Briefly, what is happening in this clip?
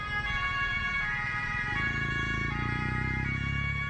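German emergency-vehicle two-tone siren (Martinshorn) alternating steadily between two pitches as ambulances pass in traffic.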